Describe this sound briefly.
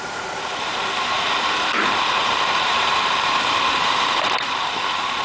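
Acer Aspire 5755G laptop's cooling fan blowing hard through its side vent.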